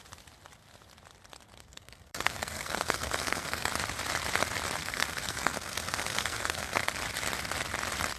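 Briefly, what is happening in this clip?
Rain pattering on a tent's flysheet, heard from inside the tent.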